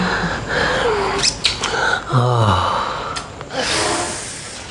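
A person moaning and breathing heavily while kissing: a few sharp smacks early on, a low moan falling in pitch about halfway through, and a long breathy exhale near the end.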